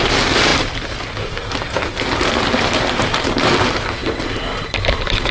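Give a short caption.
Plastic carrier bag rustling and crinkling as wrapped presents are pulled out of it, with wrapping paper crackling.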